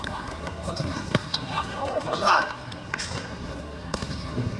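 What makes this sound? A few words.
referee whistle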